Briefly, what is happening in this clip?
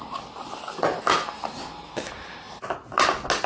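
A dog working a plastic treat-puzzle toy with its nose and paw: irregular clicks and clacks as the plastic bone-shaped covers are pushed and lifted.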